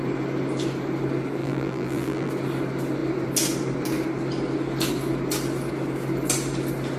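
Eating fried chicken: chewing, with a handful of short crisp crackles of the breaded skin being bitten and pulled apart by hand, most of them in the second half. A steady low hum runs underneath.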